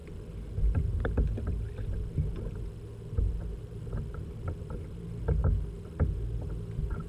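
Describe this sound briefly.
Fishing kayak drifting at sea: an uneven low rumble of water against the hull, with irregular knocks and clicks as a fishing rod and its gear are handled on board.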